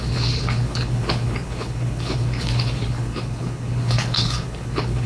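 Fork clicking and scraping against a clear plastic salad container as salad greens are speared, a string of light irregular clicks with one sharper click about three and a half seconds in.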